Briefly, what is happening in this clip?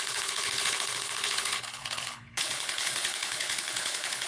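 Homemade CO2-powered airgun submachine gun firing steel BBs on full auto: long bursts of rapid clicking shots.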